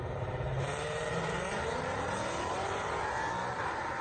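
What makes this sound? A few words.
race car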